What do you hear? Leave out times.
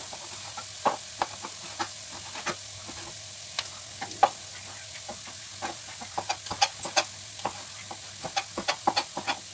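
Knife tapping and clicking on a plastic cutting board in irregular clusters as chicken breast is cut into cubes, over a faint steady sizzle of onions frying in a pan.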